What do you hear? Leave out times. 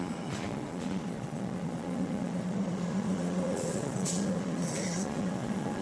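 Electric multiple-unit suburban train pulling in and braking to a stop at the platform, its traction motors whining in tones that fall in pitch as it slows.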